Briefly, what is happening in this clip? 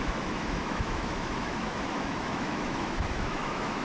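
Small mountain creek running over a shallow, rocky bed: a steady rushing hiss, with a few low wind buffets on the microphone.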